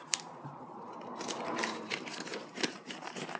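Disposable gloves being pulled on and tugged into place: faint rustling and crinkling, with several sharp clicks of the glove material.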